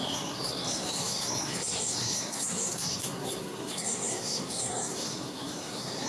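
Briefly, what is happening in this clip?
Birds chirping and twittering, many short high calls overlapping, over a steady hiss of background noise.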